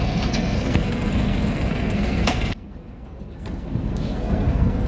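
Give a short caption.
Outdoor ambience on an airport apron: a steady low rumble of wind and distant machinery with indistinct voices of people walking and talking.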